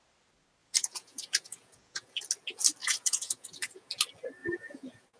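Quick, irregular crackling and clicking of a Fruit by the Foot roll and its wrapper being handled and unrolled, lasting about four seconds and stopping shortly before the end.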